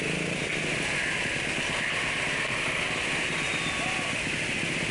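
Yamaha automatic scooter running at low speed in stop-and-go traffic. Its engine hum and the surrounding motorbike traffic blend into a steady hiss.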